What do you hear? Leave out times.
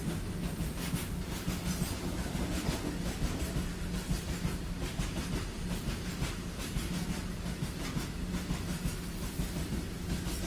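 Freight train of open-top steel wagons rolling past close by, wheels clattering over the rail joints in a dense, steady clickety-clack, with a steady low drone underneath.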